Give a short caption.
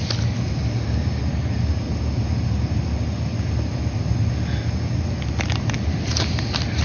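Outdoor night ambience: a steady low rumble, a faint steady high insect trill, and a few scattered clicks and knocks from handling the camera and stepping about.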